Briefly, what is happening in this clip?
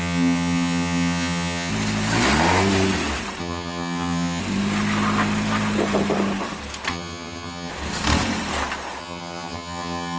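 Rock-crawler buggy's engine revving under load as it crawls over boulders.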